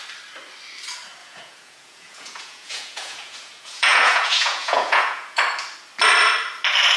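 Glassware clinking and knocking on a kitchen countertop: a glass jar and a canister handled and set down. The sharp clinks start about three and a half seconds in, the loudest near the end, after a few soft cabinet clicks.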